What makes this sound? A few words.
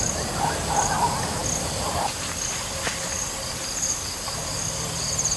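insects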